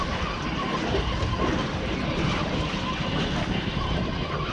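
Steady wind rumble buffeting the microphone on an open boat at sea.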